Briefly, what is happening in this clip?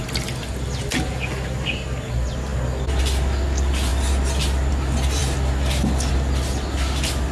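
Water dripping and splashing as raw pork is rinsed by hand in a basin and lifted into an aluminium colander.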